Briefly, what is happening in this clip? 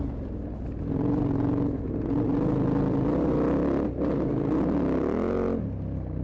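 KTM 1190 Adventure R's V-twin engine pulling along a gravel track, heard loud from on the bike.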